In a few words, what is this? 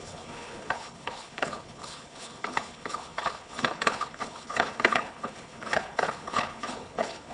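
lens handling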